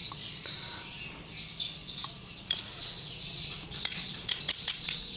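Small metal clicks and clinks of circlip pliers fitting a retaining ring onto a scooter gearbox shaft, with a cluster of sharp clicks about four seconds in.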